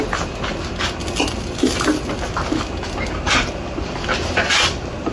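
Light kitchen handling noises at the stove: scattered soft clicks and taps, with two short hissing sounds about a second apart in the second half.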